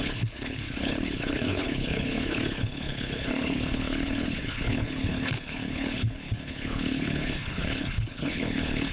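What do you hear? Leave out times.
KTM enduro motorcycle with an FMF exhaust running hard off-road, its engine note rising and falling with the throttle.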